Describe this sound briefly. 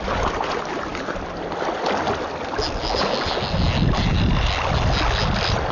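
River water flowing.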